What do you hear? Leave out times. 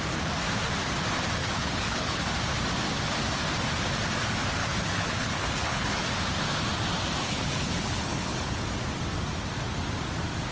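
Swollen St. Vrain River at high flow, about 800 cfs: water pouring over a weir as a loud, steady rush.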